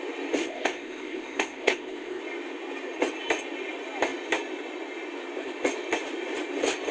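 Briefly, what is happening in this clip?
Passenger train rolling past at speed, its wheels clacking over the rail joints in quick groups of sharp clicks over a steady rolling noise.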